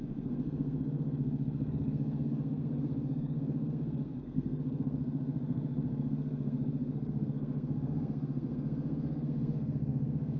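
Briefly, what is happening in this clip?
Suzuki GSX-R motorcycle engine idling steadily while stopped.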